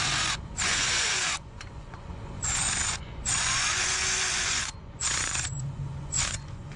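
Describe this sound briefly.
Milwaukee cordless ratchet running in about six bursts.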